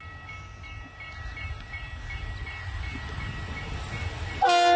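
Ore freight train approaching with a low rumble that grows louder. About four and a half seconds in the locomotive's horn starts suddenly and loudly, a held chord of several tones.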